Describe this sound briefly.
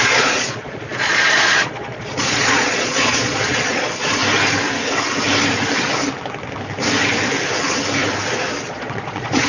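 A long-bed belt sander running, with a loud scratchy noise each time a small wooden piece is pressed against the moving belt to sand off old varnish.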